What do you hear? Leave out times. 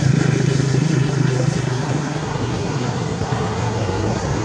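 A passing motor vehicle.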